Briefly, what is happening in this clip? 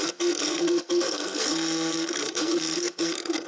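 MakerBot CupCake CNC 3D printer's stepper motors whining at steady pitches as they drive short printing moves. The tone changes from move to move and cuts out briefly between moves, many times.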